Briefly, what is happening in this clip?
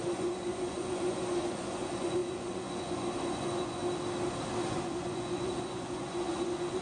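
Jet airliner's engines running at idle as it taxis: a steady rush of noise with a constant hum and a faint high whine.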